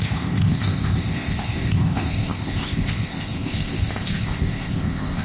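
Insects chirring in the background, their high chorus swelling and dropping every second or two, over soft mouth-closed chewing of raw leaves and sambal. Faint clicks come from fingers picking leaves off a plate.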